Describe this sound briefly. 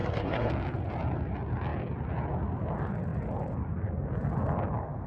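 Jet noise from an F-35A Lightning II's single Pratt & Whitney F135 engine as the fighter flies away.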